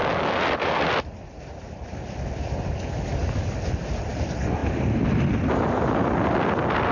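Wind buffeting the microphone on a small boat at sea, over water washing against the hull. Loud gusts hit in the first second and again from about the middle to near the end.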